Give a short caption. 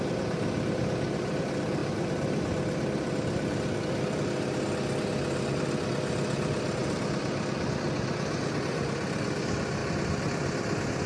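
JCB backhoe loader's diesel engine running steadily at idle.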